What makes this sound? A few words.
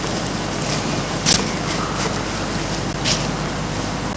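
outdoor noise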